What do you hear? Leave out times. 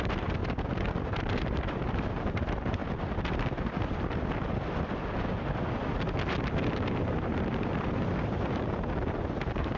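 Loud, steady rushing noise with wind buffeting the microphone.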